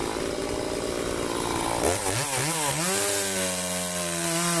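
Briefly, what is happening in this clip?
Husqvarna 345 chainsaw, a 45 cc two-stroke, revving up and running at full throttle as it cuts through a log round, its pitch sagging and recovering as the chain bites into the wood.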